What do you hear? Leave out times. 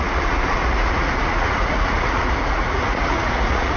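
Steady rushing noise of spring water running near the old mill, with a low wind rumble on the microphone.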